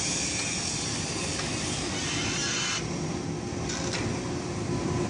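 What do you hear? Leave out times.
Forging-shop machinery running loud and steady, a hum under a wide hiss, while a red-hot steel piece is formed in a forging die.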